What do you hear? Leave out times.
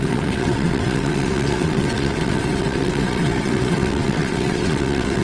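Hamburg steaks simmering in sauce in a frying pan: a steady hiss under a low, even hum.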